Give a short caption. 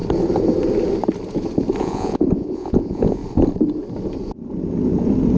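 Steady wind rush on the microphone of a camera riding along on a mountain bike, mixed with the bike's rolling noise over the trail.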